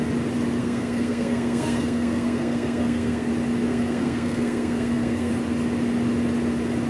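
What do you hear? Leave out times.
Steady cabin drone inside a King Long XMQ6871CY coach bus, its engine and air conditioning running with a constant low hum.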